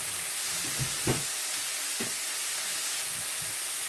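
Sliced bell peppers, onion and garlic sizzling in a stainless steel sauté pan, a steady hiss, with a few light knocks about a second and two seconds in.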